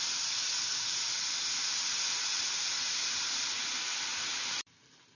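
Dried baby prawns dropped into hot soybean oil in a frying pan, the oil sizzling loudly with a dense, steady hiss. It cuts off suddenly about four and a half seconds in, leaving only faint sound.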